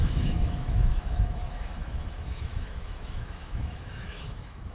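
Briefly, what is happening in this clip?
A steam-hauled train of vintage carriages rolling past on the rails.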